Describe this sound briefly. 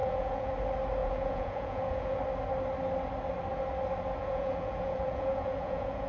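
The Washington Dulles AeroTrain, a rubber-tyred automated people mover, accelerating away from a station into a tunnel.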